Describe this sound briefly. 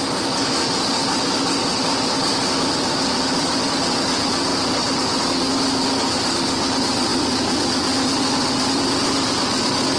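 Drag race car's engine running at a loud, steady idle.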